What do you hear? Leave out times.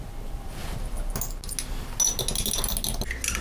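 Metal spatula and small glass beakers clinking together, with scattered sharp chinks and brief glassy rings, as a liquid solubilizer is scooped and poured into a glass dish of water.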